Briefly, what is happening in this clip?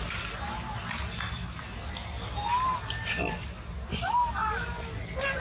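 Steady, two-toned high buzz of forest insects.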